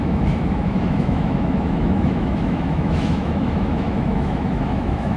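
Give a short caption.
Moskva-2020 metro train running between stations, heard from inside the carriage: a steady low rumble of wheels and running gear on the rails.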